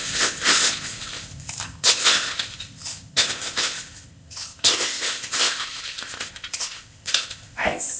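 A blue metal cocktail shaker shaken by hand in uneven bursts, ice rattling against the metal, mixing the drink before it is strained. A sharp knock near the end as the shaker is set down or opened.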